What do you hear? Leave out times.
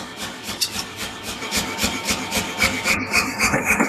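A few sharp clinks of steel and tongs on the anvil.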